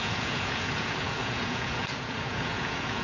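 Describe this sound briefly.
Steady whir of a kitchen stove's range hood fan.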